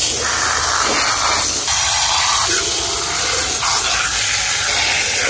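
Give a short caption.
A fine jet of water spraying steadily onto mud-covered plastic toy crocodiles and artificial turf, washing the mud off. A continuous hiss, with the splash changing as the jet moves over the toys.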